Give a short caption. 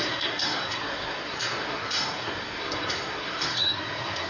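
Frying oil heating in a stainless steel pot on an induction cooktop: scattered sharp crackles and clicks over a steady hiss.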